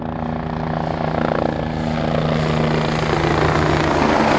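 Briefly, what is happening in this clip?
Helicopter flying past.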